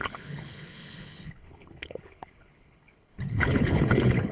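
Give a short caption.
Scuba diver breathing through a regulator underwater.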